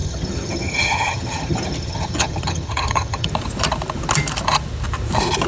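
Small metallic clicks and light taps as a greased valve keeper is fitted by hand into the compressed valve spring retainer of an Onan B48G flathead engine. The sharpest click comes a little after four seconds in.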